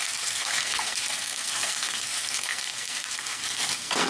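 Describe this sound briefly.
Chicken pieces sizzling in oil in a nonstick frying pan over a gas flame: a steady frying hiss. A few sharp knocks come through it as the pieces are stirred with chopsticks.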